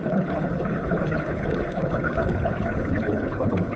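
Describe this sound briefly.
Underwater sound of scuba diving.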